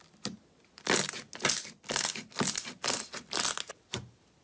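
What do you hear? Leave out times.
Slime being squeezed, pressed and poked by fingers, making dense crackling and clicking squishes.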